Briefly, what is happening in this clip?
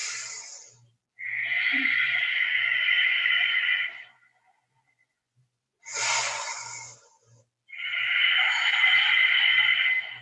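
A person breathing deeply and audibly in a slow, even rhythm.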